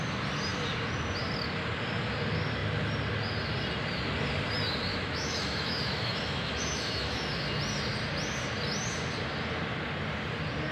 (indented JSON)
{
  "title": "Ville Nouvelle, Tunis, Tunesien - tunis, hotel backyard, eurasian swifts and traffic in the morning",
  "date": "2012-05-02 07:15:00",
  "description": "Recorded early in the morning out of the 2nd floor window into the hotel backyard. The sounds of hundreds of eurasian swifts flying low over the builings while chirping and the traffic and tram sound in the background.\ninternational city scapes - social ambiences and topographic field recordings",
  "latitude": "36.80",
  "longitude": "10.18",
  "altitude": "14",
  "timezone": "Africa/Tunis"
}